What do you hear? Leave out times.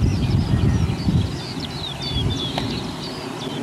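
Small songbirds chirping and singing in short, quick phrases.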